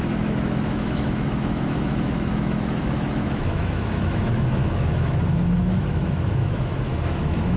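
Route bus engine idling with a steady hum, then pulling away about three and a half seconds in, its note rising as it gets under way. Heard from inside the bus.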